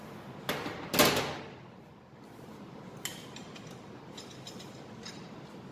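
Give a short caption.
Metal clanks of a socket wrench and bolts against an engine's rear gear housing.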